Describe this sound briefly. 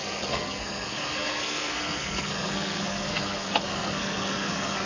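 Injection blow molding machine running.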